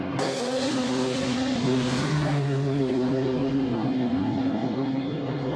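GT race car engines, the Aston Martin Vantage GT3's Mercedes-AMG twin-turbo V8 among them, running at steady revs as the cars drive off. The pitch steps down about two seconds in, then holds steady.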